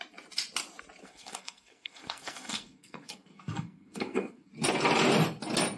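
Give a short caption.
Plastic packaging rustling and crinkling as a new chainsaw is unpacked, with irregular clicks and knocks of parts set down on a table.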